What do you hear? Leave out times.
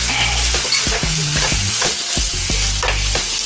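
Cubed chicken breast with onion and celery sizzling in a nonstick skillet while a wooden spoon stirs it, scraping and clicking against the pan.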